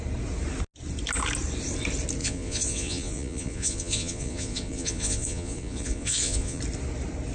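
Lemon wedge squeezed by hand over a pan of melted butter, juice dripping into the hot, bubbling butter with scattered sharp crackles and a wet squish. The sound drops out for a moment about half a second in.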